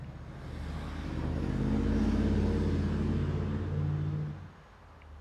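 A motor vehicle passing by: its engine sound swells over a couple of seconds, peaks near the middle, and fades away about a second before the end.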